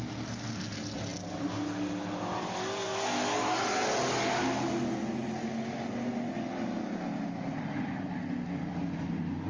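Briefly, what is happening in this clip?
A pack of stock cars racing around a short oval track, engines running hard throughout.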